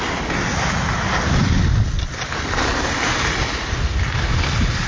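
Wind buffeting the camera's microphone during a fast downhill run on snow, with a strong gust just under two seconds in, over a steady hiss of sliding across packed, groomed snow.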